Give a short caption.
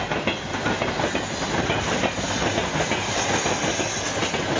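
Freight train of open gondola wagons rolling past at speed: a steady rumble with the continuous clatter of wheels over the rail joints.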